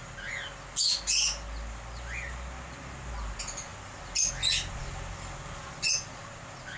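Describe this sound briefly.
Small parrots squawking and chirping in short, sharp, high calls, a few at a time at irregular intervals.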